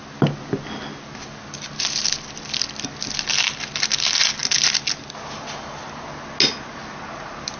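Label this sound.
aluminium foil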